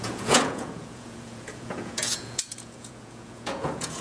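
Metal cooking grates of a charcoal smoker being slid back into place, clanking and scraping against the firebox. Several sharp clanks, the loudest about half a second in, with a cluster of them near the end.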